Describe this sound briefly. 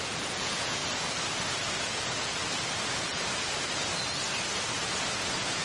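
A steady, even rushing noise.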